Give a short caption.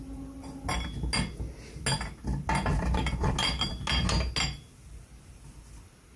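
Metal parts of an antique cast-iron crepe iron clicking and clinking as they are fitted together by hand, the brass rollers going into the iron frame.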